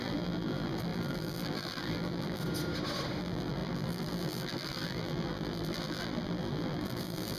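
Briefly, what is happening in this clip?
Orbital stretch wrapper running as it winds stretch film around a palletised load: a steady machine hum.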